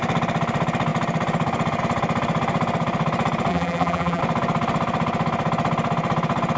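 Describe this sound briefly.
Engine of a wooden fishing bangka running steadily, a fast, even chugging that does not change.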